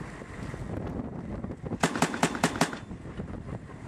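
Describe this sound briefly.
Heavy .50 cal machine gun firing from a Humvee turret in about six short bursts of five to nine rapid rounds each.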